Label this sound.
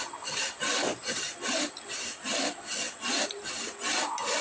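hand saw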